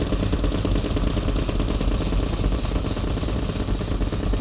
cologne, deutz mülheimer str, gebäude, visual sound festival, michael vorfeld - koeln, deutz mülheimer str, gebäude 9, visual sound festival, marcus schmickler
soundmap nrw: social ambiences/ listen to the people - in & outdoor nearfield recordings